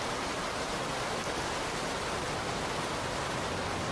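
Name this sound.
rain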